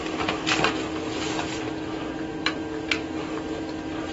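A few light clicks and taps from hands handling tools and drain parts on a PVC shower pan liner: one cluster about a second in and two close together near three seconds. A steady faint hum runs underneath.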